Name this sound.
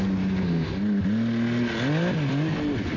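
snowmobile engine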